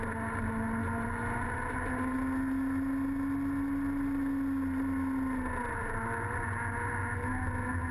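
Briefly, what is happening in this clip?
Racing sidecar outfit's engine running hard on track, its pitch dropping and climbing again several times as the outfit slows for corners and accelerates out of them.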